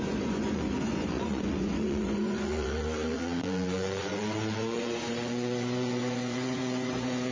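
Two-stroke Yamaha RX motorcycle engine, fitted with an Allied aftermarket CDI, revving out in a dyno pull. After a low rumble its pitch climbs steadily from about two and a half seconds in and holds high near the end.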